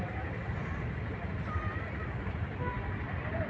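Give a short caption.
Busy road traffic: a steady wash of engine and road noise, with indistinct voices in the background.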